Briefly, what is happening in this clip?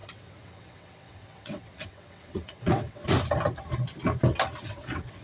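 Irregular small clicks, taps and rustles of hands working stiff copper wires and a metal ground screw at an electric baseboard heater's wiring end.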